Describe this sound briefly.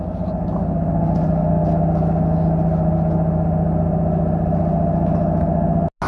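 A steady mechanical hum with a low tone.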